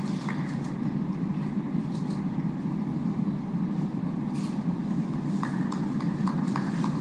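Scattered hand claps from a small audience, sparse and irregular, thickening a little near the end, over a steady low background rumble.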